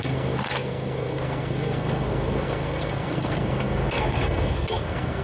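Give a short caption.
A metal spoon and fork clicking and scraping on a ceramic plate.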